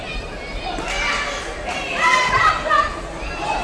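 High-pitched raised voices echoing in a large sports hall over a background din of chatter, loudest about halfway through.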